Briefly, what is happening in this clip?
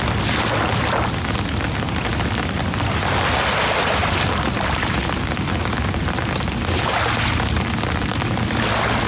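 Rain falling on the sea surface, a steady hiss.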